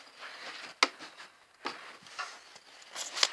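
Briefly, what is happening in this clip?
Soft rustling with scattered light clicks and taps.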